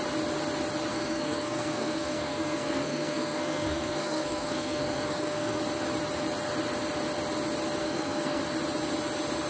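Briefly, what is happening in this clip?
TIG welding arc burning steadily on 6 mm steel as an automatic carriage carries the torch: a continuous even hiss with a steady hum under it, unchanging throughout.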